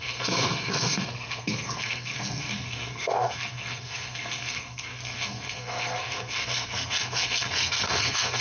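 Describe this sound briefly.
Kitchen knife slicing raw pork on a cutting board: repeated short cuts and scrapes of the blade against the board.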